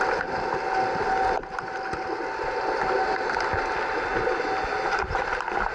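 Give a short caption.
Underwater hockey play heard through an underwater microphone.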